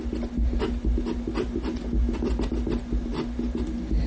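Pen scratching on paper in many short, irregular strokes while drawing lines, boxes and arrows, over a faint steady hum.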